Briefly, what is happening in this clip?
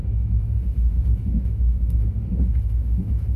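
Mugunghwa-ho passenger train running along the track: a steady low rumble of wheels on rails, with occasional short knocks.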